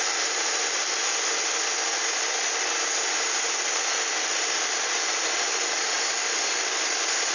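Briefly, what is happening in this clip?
Wood-Mizer LT40 portable band sawmill cutting through a log: its band blade runs through the wood with the engine running under load as the saw head feeds along the log. The sound is a steady, loud, hissing saw noise throughout.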